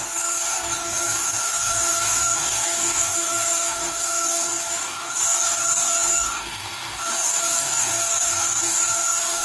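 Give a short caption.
Onefinity CNC router's spindle running at about 18,000 rpm, with a single-flute upcut spiral O bit cutting 3/8-inch cast acrylic in a steady high whine.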